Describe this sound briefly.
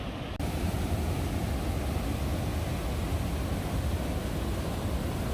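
Housatonic River in high flow pouring over a dam and down rocky falls.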